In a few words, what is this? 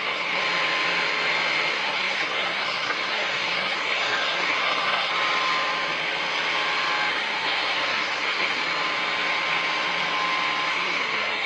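table saw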